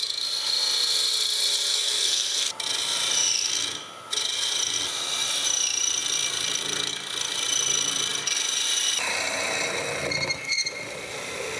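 Turning tool cutting into a spinning wooden workpiece on a wood lathe, shaping a small peg: a steady scraping hiss with a high whistling edge, broken briefly about three and a half seconds in.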